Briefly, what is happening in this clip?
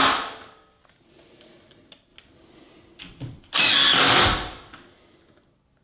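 A yellow DeWalt cordless impact driver drives wood screws through a steel ball bearing door hinge into a wooden door frame.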